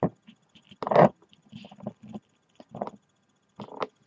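Handling noises from a plastic action figure being positioned and stood upright on a surface: a few light knocks and rustles, with one louder knock about a second in.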